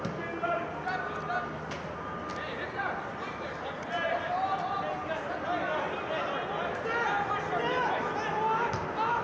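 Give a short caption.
Several voices shouting and calling over one another across a soccer pitch, too distant to make out words, with a few short knocks in between.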